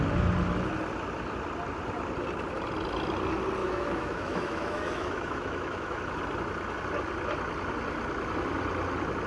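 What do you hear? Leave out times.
Tractor diesel engines running during a chained tow to pull a stuck front-loader tractor out of a ditch.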